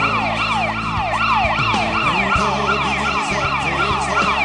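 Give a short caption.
Ambulance siren sounding continuously in a fast yelp, a rapid run of repeated falling sweeps in pitch.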